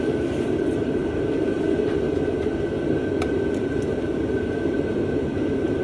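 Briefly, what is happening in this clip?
Propane shop heater running with a steady low noise and a thin, steady high whine over it.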